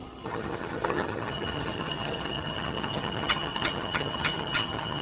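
Metal lathe running while a threading insert cuts a thread on a bolt held in the chuck. It gets louder about half a second in, a steady high whine sets in, and a run of sharp ticks comes near the middle.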